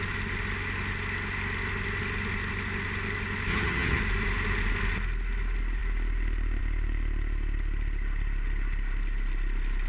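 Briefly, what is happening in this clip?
Harley-Davidson Ironhead Sportster XL1000's V-twin engine running steadily at cruising speed.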